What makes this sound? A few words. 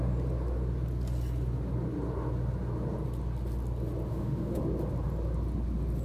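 motor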